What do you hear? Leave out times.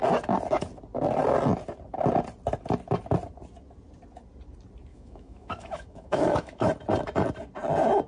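Hands squeezing and rubbing filled latex balloons: quick, irregular rubbing strokes of rubber against skin.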